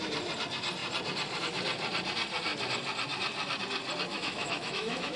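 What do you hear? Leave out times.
Model freight train hauled by a model steam locomotive running across the layout: a rapid, even, rasping clatter that swells a little as the train passes, over a murmur of voices.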